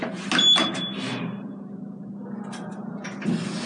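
Lift car floor button pressed: a click with a short high beep about half a second in, followed by a low steady hum inside the car and a soft rush of noise building near the end.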